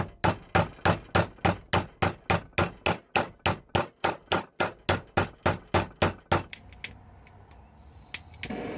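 Quick, even hammer blows, about three a second, driving a wooden wedge into the top of a hammer handle to lock the head on; they stop about two-thirds of the way through. Near the end there are a couple of clicks, then a gas torch starts to hiss steadily.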